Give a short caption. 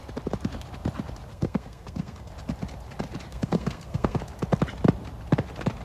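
Hoofbeats of a horse cantering on gravel arena footing, in quick groups of strikes.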